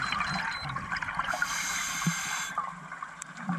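Scuba regulator breathing heard underwater: a steady crackle of bubbles, with a hissing breath in the middle.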